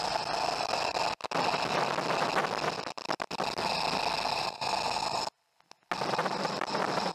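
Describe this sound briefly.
Suction gold dredge running, heard underwater: a dense, steady noise of the motor and pump with gravel rattling into the suction nozzle, muffled by the water. It cuts out for a moment many times.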